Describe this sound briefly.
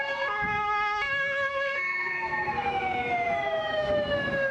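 Emergency vehicle sirens: a slow wailing siren rises and falls over a stepped hi-lo siren.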